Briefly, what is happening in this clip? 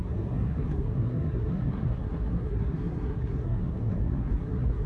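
Car driving at road speed, heard from inside the cabin: a steady low rumble of tyres on asphalt and engine.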